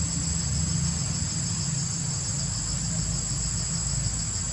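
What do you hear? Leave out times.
Steady, shrill insect chorus droning without a break.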